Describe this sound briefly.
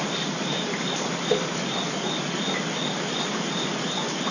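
Steady rain falling on a wooden deck and plant leaves, with a few louder single drops. Over it, an insect keeps up a regular high-pitched pulsing chirp.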